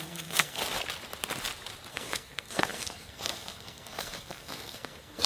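Irregular crunching and rustling outdoors, about one crunch a second, over a light background hiss.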